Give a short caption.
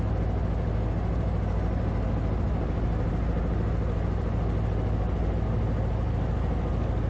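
Small fishing boat's motor running steadily underway, a constant low drone with water rushing along the hull.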